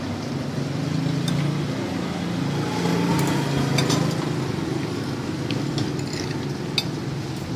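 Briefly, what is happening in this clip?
Metal spoon and fork clinking and scraping against a china plate of rice, about ten sharp clinks at irregular intervals over steady background noise.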